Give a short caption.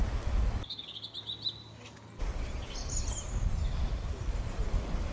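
Small birds chirping in short high calls over a steady low rumbling noise on the microphone.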